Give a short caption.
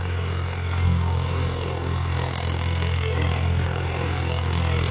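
Tractor diesel engine running steadily under load as it pulls a disc plough through the soil, a constant low drone.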